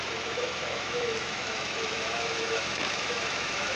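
2011 Suzuki Kizashi's 2.4-litre four-cylinder petrol engine idling steadily, with a light click about three seconds in.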